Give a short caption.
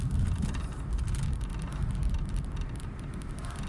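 Steady low rumble of a moving car, road and engine noise with scattered faint clicks.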